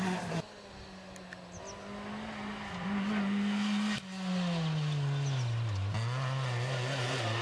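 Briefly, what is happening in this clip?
Rally car engines revving hard on a dirt stage, the pitch climbing and dropping again and again through gear changes and lifts.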